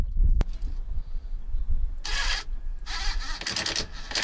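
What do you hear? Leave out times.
Low mumbled speech with rustling, scraping handling noises as a rubber coolant hose is worked onto a pipe fitting, over a steady low rumble.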